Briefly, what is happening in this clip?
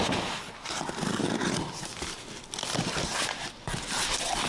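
A small knife slitting the packing tape along the seam of a cardboard box, with scratchy tearing and a string of sharp clicks and rustles.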